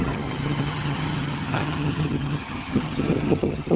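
A Morris Eight Series I's small four-cylinder side-valve engine running steadily on light throttle as the car moves off. From about three seconds in, gusts of wind buffet the microphone.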